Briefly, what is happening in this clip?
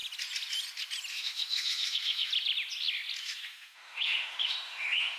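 A bird chorus: many small birds chirping and trilling densely over one another.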